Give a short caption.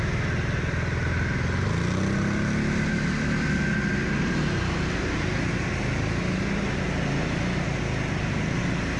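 Quad bike (ATV) engine running while ridden off-road. Its pitch rises and falls again and again as the throttle is opened and closed.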